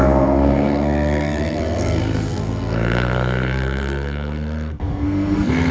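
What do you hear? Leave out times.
Superbike engines revving hard, their pitch climbing and falling again and again.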